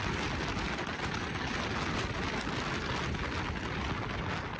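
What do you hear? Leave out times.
Wind rushing over the microphone and road noise from a Bajaj Pulsar RS200 motorcycle being ridden along a road, a steady hiss with the bike running underneath.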